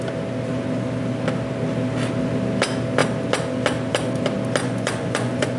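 Chef's knife slicing button mushrooms on a cutting board: a few soft knife taps on the board at first, then sharp, even chops about three a second from about two and a half seconds in. A steady background hum runs underneath.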